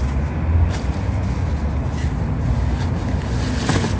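A large umbrella being unfastened and opened: faint rustling of the nylon canopy and a few light clicks of the frame, rising near the end as the canopy starts to spread. Under it runs a steady low rumble.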